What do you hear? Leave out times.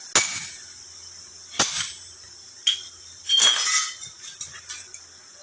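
Sledgehammer blows on a handled steel chisel held against a steel bar: about eight sharp metallic clinks at uneven intervals, each with a short ring.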